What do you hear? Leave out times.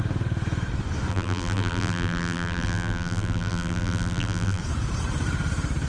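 Honda H'ness CB350's single-cylinder engine running steadily at low speed as the motorcycle is ridden along a dirt track.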